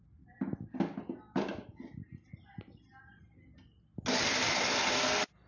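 Preethi mixer grinder running in one short burst of about a second, grinding roasted dry red chillies with salt into powder, then cut off suddenly. Before it come a few knocks of the steel jar being handled and set on the base.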